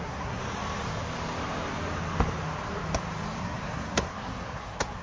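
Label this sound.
cleaver chopping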